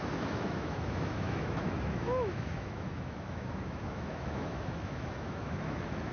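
Sea surf breaking and rushing over rocks: a steady churning wash of white water. A short rising-then-falling call sounds once, about two seconds in.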